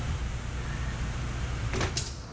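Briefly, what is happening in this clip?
Two flat screwdrivers prying and scraping the bead of a small zero-turn mower tire over its rim, with a steady low rumble through the work.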